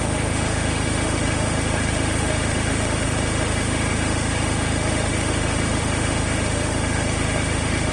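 Kubota tractor's diesel engine idling steadily, with the A/C compressor engaged on its freshly tightened belt; the compressor clutch is slipping, which the owner puts down to rust. The sound cuts off suddenly near the end.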